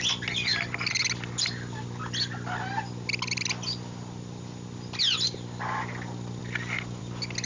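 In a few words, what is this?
parrot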